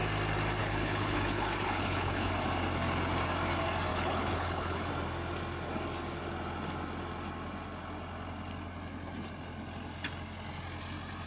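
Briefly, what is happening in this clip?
Iseki 7020A tractor's diesel engine running steadily as it pulls a disc harrow.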